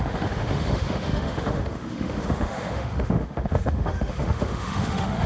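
Roller coaster train running fast along its track, with the cars rumbling and heavy wind buffeting the microphone.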